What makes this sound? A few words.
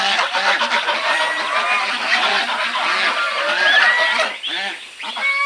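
goose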